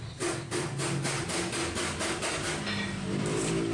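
Rapid, even knocking, about four strikes a second, like hammering, that stops a little under three seconds in. A low droning hum follows near the end.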